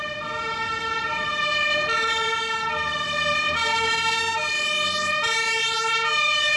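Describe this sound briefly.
Several German two-tone emergency sirens (Martinshorn) sounding at once, each switching between a high and a low note, overlapping out of step.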